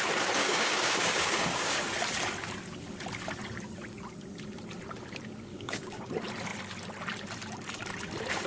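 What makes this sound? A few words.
water splashing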